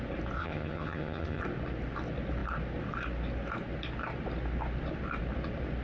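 Close-miked chewing of a mouthful of Cap'n Crunch pancake, with a scatter of short wet mouth clicks and smacks.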